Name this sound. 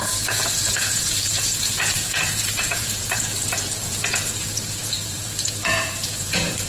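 frying food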